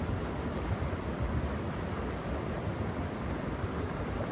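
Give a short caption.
Mountain river water rushing steadily: a dense, even noise with no breaks.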